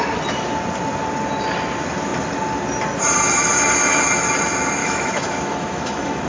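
Yellow 115-series electric train running slowly through a curve, its wheels squealing with steady high tones that grow louder for a couple of seconds midway.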